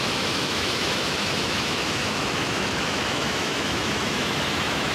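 The Iguaçu Falls: the steady rush of a large waterfall close by, an even rumble without a break.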